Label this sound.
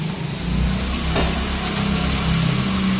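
steel bumper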